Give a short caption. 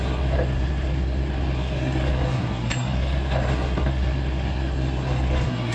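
Vermeer CTX160 mini track loader's engine running steadily.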